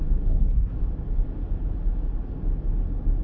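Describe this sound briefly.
Road and engine noise inside a moving car's cabin: a steady low rumble of tyres and engine.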